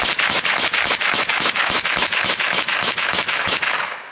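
A bipod-mounted rifle firing a rapid, continuous string of shots, about seven a second, that fades out about four seconds in.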